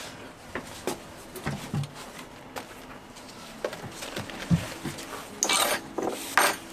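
Handling noises from a leather hiking boot and a strap in a shoemaker's workshop: scattered knocks and taps as the boot is handled. Near the end come two louder rustling scrapes, about a second apart, as a strap is drawn around the boot to hold it on the knee.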